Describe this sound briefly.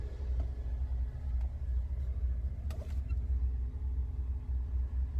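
Caterpillar 272D2 skid steer's diesel engine running, heard from inside the operator's cab as a steady low drone.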